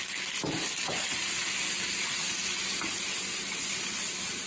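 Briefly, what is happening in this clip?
Raw shrimp sizzling loudly in hot oil in a nonstick frying pan, with a spatula clicking and scraping against the pan a few times as it moves them around.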